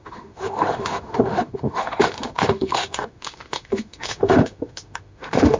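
A cardboard candy gift box and its packaging being handled and opened: a run of irregular crinkles, rubs and clicks, with a couple of louder knocks near the end.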